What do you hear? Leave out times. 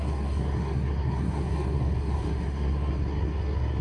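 Cummins ISL9 diesel engine of a NABI 40-foot transit bus running steadily, heard from inside the bus as a constant low rumble.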